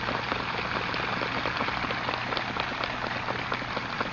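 Audience applauding: a dense, even patter of many hands clapping, over a steady low hum in the recording.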